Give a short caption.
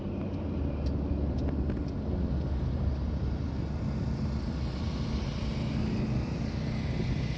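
Car driving slowly on a paved road: a steady engine hum and tyre noise.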